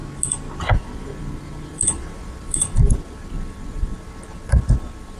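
Computer mouse and keyboard clicks: a scattering of short, separate clicks, several coming in quick pairs.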